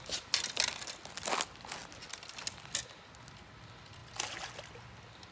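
Short splashes and slaps of water as a peacock bass is held at the surface and released. There is a cluster of splashes from about half a second to one and a half seconds in and one more about four seconds in.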